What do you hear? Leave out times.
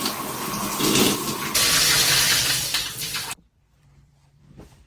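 Shower running, the water noise swelling and dipping.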